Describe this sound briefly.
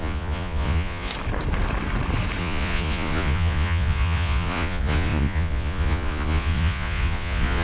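Mountain bike being ridden over a dirt trail: wind buffets the microphone with a steady low rumble over tyre noise, with scattered sharp clicks and rattles from the bike.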